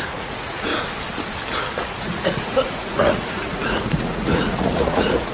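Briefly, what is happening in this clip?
Steady heavy rain falling on wet mud, with a few short louder sounds breaking through.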